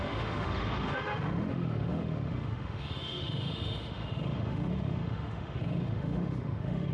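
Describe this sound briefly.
Suzuki GSX-R sport motorcycle engine revving up and down again and again as the bike moves off.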